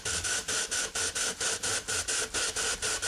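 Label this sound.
sanding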